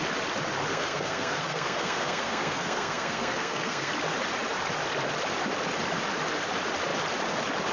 Route de la Combe d'Ire Chevaline, France - L'Ire
Les bruissements de l'eau de L'Ire rivière qui coule au fond d'une combe dans les Bauges, tout près de la cabane n°4 du Festival des cabanes.
France métropolitaine, France, 16 August